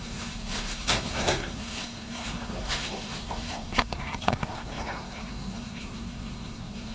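A plastic bag crinkling and rustling in irregular bursts as a kitten paws and bats at it, busiest in the first half. A steady low hum runs underneath.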